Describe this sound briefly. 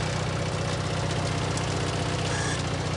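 Wheel Horse 417-A garden tractor's engine running steadily.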